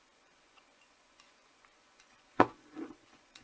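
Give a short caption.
Chopsticks clicking and tapping against a bowl while stirring instant noodles in spicy sauce.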